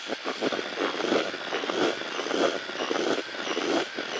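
Cordless drill spinning a wire whisk mixer through wet fishing groundbait in a bucket: the motor running under the churning and scraping of the mix.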